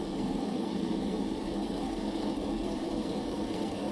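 Simulated diesel locomotive prime mover from a Tsunami DCC sound decoder, running steadily with the throttle turned up, mixed with the hum of a small DC test motor spinning.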